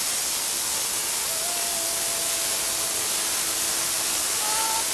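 Tesla coil discharging continuously, its arcs striking a large hand-held glass flask pumped down towards vacuum: a loud, steady hiss of sparks.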